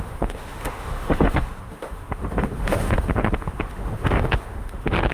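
Wind buffeting the microphone in irregular gusts over the low rumble of a recumbent trike rolling on a wet road.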